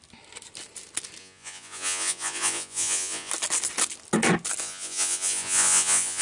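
Plastic bubble mailer crinkling as it is handled and cut open with scissors, with one sharp click about four and a half seconds in.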